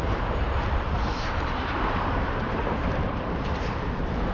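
Wind buffeting the microphone: a steady, uneven low rumble with a light hiss over it.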